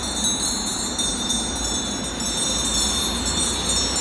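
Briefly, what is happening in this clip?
Bells on a grazing flock of sheep ringing and clinking continuously as the sheep move and feed, with a low rumble of wind on the microphone.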